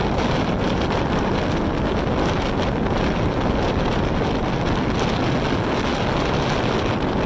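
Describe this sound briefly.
Steady wind noise buffeting the microphone, mixed with the road noise of a moving vehicle, with no let-up.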